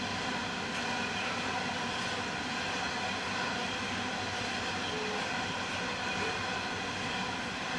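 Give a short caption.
Loaded coal hopper wagons rolling past on a curved track, the wheels running loud and even with a steady squeal against the rails.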